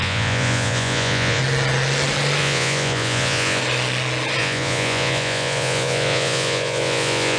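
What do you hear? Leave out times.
Farm tractor's diesel engine running hard under full load, belching black smoke while it pulls a weighted sled down a tractor-pull track.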